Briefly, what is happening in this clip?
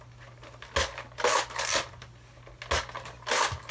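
Nerf zombie lever-action shotgun being spun and cocked one-handed: sharp plastic clacks of the lever action snapping open and shut, mostly in pairs or quick groups, repeated over and over with short pauses.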